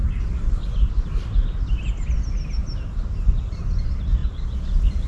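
Wind rumbling on the microphone with a few faint bird chirps, then near the end a single sharp crack of a golf club striking the ball.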